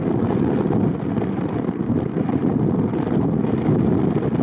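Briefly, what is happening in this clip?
Steady low road noise of a car driving.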